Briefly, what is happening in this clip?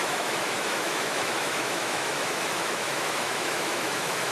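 Tall waterfall falling down a rock face, a steady, unbroken rush of water.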